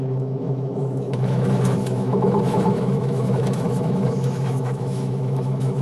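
Steady low hum inside a moving gondola cable car cabin, with faint scattered clicks and rattles.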